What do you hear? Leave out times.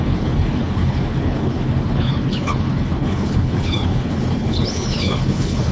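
Gulls calling in short, scattered cries over a steady low rumble.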